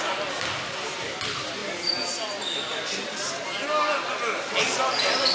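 Gym crowd chatter at a basketball game, with the ball bouncing on the hardwood court, a few sharp knocks and some brief high sneaker squeaks as play resumes after a free throw.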